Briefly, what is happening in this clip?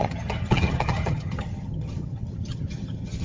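Fast-food eating sounds.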